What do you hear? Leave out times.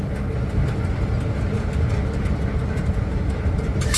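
Cab noise of a ChS4 electric locomotive under way: a loud, steady low rumble with a constant hum.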